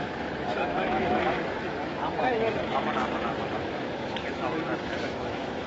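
Outdoor chatter of a group of men talking over one another, several voices overlapping, over a steady background rumble of noise.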